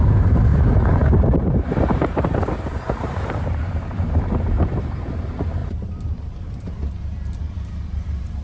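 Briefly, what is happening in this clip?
Car on the road: the engine note rises in steps again and again as it accelerates through the gears, over a steady low road rumble.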